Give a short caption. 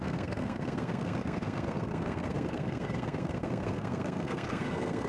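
Steady rush of wind and road noise in a moving car driving at speed, with wind buffeting the microphone.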